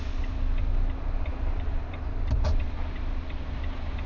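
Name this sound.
truck engine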